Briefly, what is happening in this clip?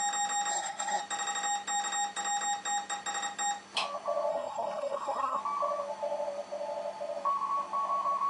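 Morse code (CW) contest exchanges on a ham radio station: runs of keyed tone at one fixed pitch, the station's own sending, alternate with replies keyed at other pitches, a lower and a higher one. At times several stations answer at once and overlap.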